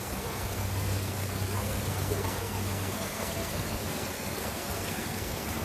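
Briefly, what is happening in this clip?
Heavy rain pouring steadily onto a flooded street.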